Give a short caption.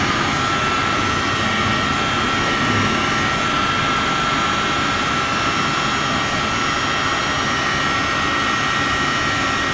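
Electric heat gun running steadily, a rush of blown air with a steady whine, held over wet white resin to push it into wave lacing.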